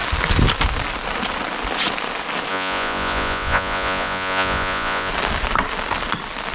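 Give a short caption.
Rain falling steadily, with many sharp drop impacts pattering on a hard surface.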